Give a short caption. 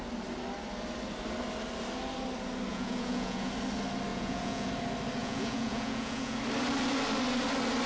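Field of touring race cars accelerating away at a race start, many engines running together.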